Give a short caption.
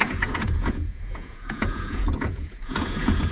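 Hand ratchet on a long extension being turned in short strokes to start a bolt, giving scattered, irregular metallic clicks and light knocks over a steady low hum.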